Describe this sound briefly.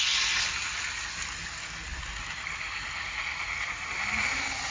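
Minitrix N-scale model freight train running around the track.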